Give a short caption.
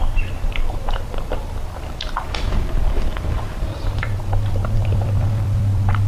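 Close-up chewing of soft bread filled with ice cream: short, irregular wet mouth clicks.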